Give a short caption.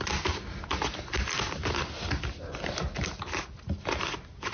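Plastic Rubik's cube covered in Lego-style bricks being turned by hand: rapid, irregular clicks and clacks of the layers rotating and the bricks knocking together, with a few short pauses.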